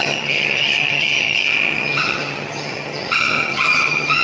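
A marker squeaking on a whiteboard while writing: a run of short, high squeaks, the sharpest few coming quickly one after another near the end.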